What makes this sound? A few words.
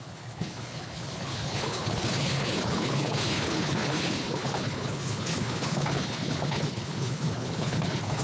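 train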